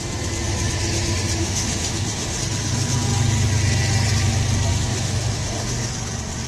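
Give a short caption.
Diesel locomotives at the head of a freight train passing close by.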